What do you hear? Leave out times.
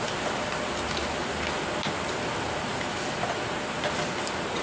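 Stainless steel watch bracelet and folding clasp clicking faintly as they are handled. There are a few sharp, irregular metal clicks.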